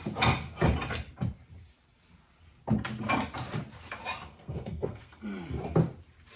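Axes being handled in a plywood crate: wooden handles and axe heads knocking against each other and the crate walls as they are sorted and lifted out, in clusters of knocks with a short lull about one and a half seconds in.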